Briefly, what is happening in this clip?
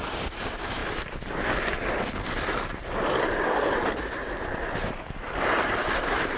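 Skis scraping and carving across firm, icy snow at speed, the hiss swelling and fading with each turn, over steady wind rumble on the microphone.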